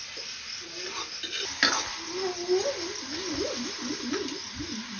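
A person's voice humming, the pitch wavering up and down for about four seconds.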